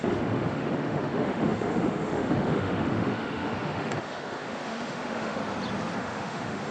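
Steady rushing outdoor street noise with no clear tones. It jumps louder about a third of a second in and drops back about four seconds in, where the sound changes abruptly.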